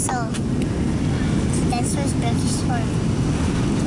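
Hard plastic dinosaur toys clicking and clattering against one another as a hand rummages through them in a plastic storage box. A steady low rumble runs underneath.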